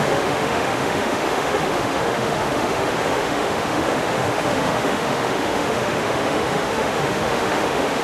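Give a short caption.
Flowing river water rushing steadily.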